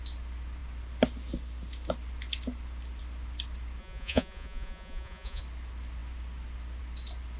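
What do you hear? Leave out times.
Computer mouse clicking: about a dozen single, irregularly spaced clicks over a faint low hum.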